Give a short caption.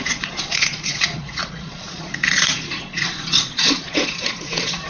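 Baby macaques eating a snack held in their hands: irregular small crunches, nibbles and clicks of chewing.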